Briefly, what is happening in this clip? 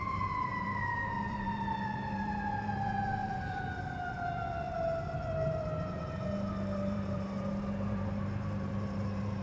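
Fire truck siren winding down.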